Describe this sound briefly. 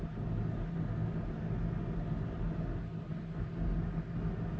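Steady engine and road drone heard inside a car's cabin as it drives on a snow-covered road: a low hum under a rumbling hiss.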